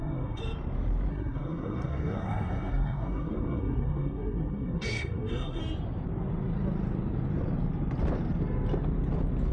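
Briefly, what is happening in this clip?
Steady road and riding noise on a scooter ride, a loud low rumble.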